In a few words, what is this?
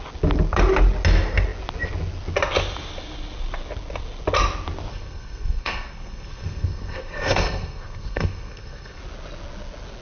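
pressure cooker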